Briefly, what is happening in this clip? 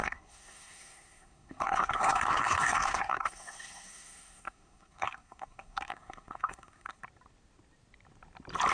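Scuba diver breathing through a regulator underwater.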